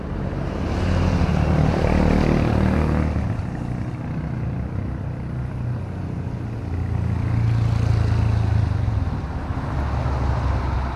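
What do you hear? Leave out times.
Road traffic on a wet street: several vehicles pass one after another, engines running and tyres hissing on the wet road.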